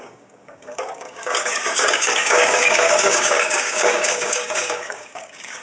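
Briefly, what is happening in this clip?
Wire fryer basket of metal and plastic parts being sloshed up and down in cleaning liquid in a parts washer made from a deep fat fryer.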